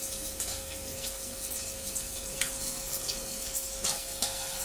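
A steel ladle scooping watery cooked toor dal from a pressure cooker and pouring it into a small steel pot, with scattered light clicks and splashes over a steady faint hum.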